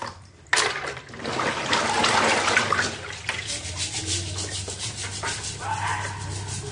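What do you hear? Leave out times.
Scouring sponge scrubbing the shells of small crabs in a basin of water: rough, scratchy rubbing strokes with a little splashing, coming in uneven stretches that stop abruptly several times.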